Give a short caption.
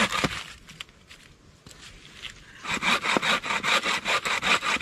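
Wooden-frame bucksaw cutting through a fallen branch in quick back-and-forth strokes. It runs in four bouts, with short pauses between them; the third bout is the longest.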